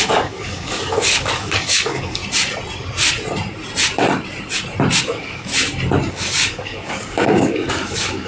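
Bundle of insulated electrical wires being pushed through a conduit: scattered short rustling and scraping, with a sharp knock near the end.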